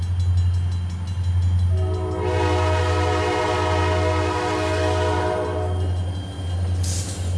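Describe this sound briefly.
Diesel locomotive's multi-chime air horn blowing four blasts for a grade crossing, the last the longest, over a steady low rumble.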